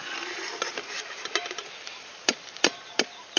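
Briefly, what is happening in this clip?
Battered chops sizzling in hot oil in a steel karai, with about eight sharp metallic clinks as a steel slotted spoon knocks against the pan and a steel plate while the fried chops are lifted out.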